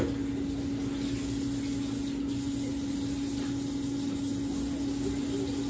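Room tone: a steady low hum over faint hiss, with a brief faint sound just after the start.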